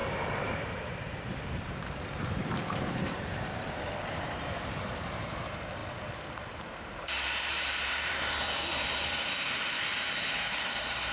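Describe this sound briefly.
An Embraer E175 jet airliner's engines on the runway, fading as it moves away.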